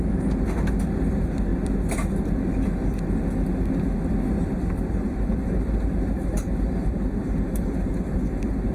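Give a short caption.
Steady low rumble of an airliner's cabin noise from its engines and air system while the plane taxis before takeoff.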